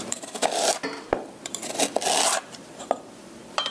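Chef's knife slicing a ginger root into coins on a wooden cutting board: about eight sharp, irregularly spaced knocks as the blade strikes the board, with short scraping rasps as it cuts through the root.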